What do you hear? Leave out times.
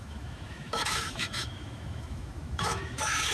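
Wooden spoon scraping and stirring buttered breadcrumbs across the bottom of a cast-iron Dutch oven.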